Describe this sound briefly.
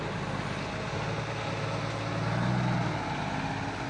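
Diesel engine of a semi truck hauling a loaded wood-chip trailer, running steadily as the truck crawls through deep mud.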